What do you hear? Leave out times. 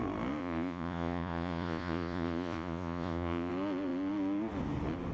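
Motocross bike engine recorded close up from a camera mounted on the bike, revving hard and falling back again and again as the rider accelerates, shifts and backs off through the corners and straights of a race lap.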